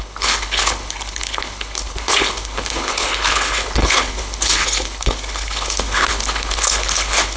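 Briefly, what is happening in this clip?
Clear slime loaded with beads, sequins and foam balls being kneaded and squeezed by hand. It gives a constant run of sticky clicks and crackles at irregular intervals as it is pressed and pulled.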